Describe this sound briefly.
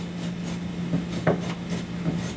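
Stainless steel wire brush scrubbing back and forth over a fresh weld on a stainless tube tee, scratching off the light heat discoloration left by welding. A steady low hum runs underneath, with a few sharper knocks of the brush against the tube.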